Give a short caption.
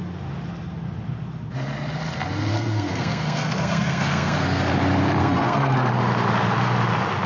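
Porsche Panamera Turbo S Sport Turismo's 4.0-litre twin-turbo V8 running at low speed, its pitch rising and falling a few times with the throttle.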